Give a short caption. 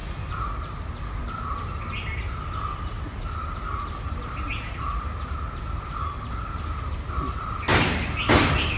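Outdoor ambience: birds chirping over a steady low rumble.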